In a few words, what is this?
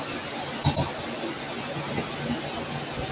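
computer mouse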